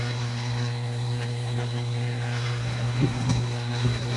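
Tormek T-3 water-cooled sharpener running with a steady motor hum. From about three seconds in, knocks and clicks join it as the chisel and its jig are handled on the machine.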